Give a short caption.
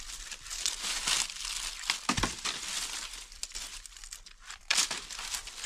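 Irregular rustling and crinkling of something being handled.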